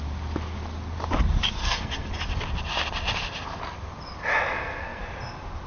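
Footsteps on pavement and handling noise from a handheld camera: a low rumble at first, a cluster of knocks and scuffs about one and a half seconds in, and a short rustle a little after the middle.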